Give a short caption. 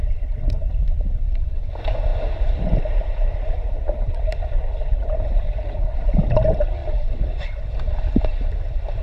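Submerged sound in a swimming pool: a muffled, steady rumble with a faint hum, broken by surges of churning water and bubbles as swimmers struggle and kick nearby.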